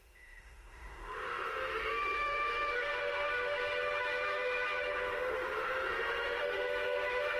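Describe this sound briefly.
A Shay locomotive's Lunkenheimer three-chime steam whistle blows one long blast.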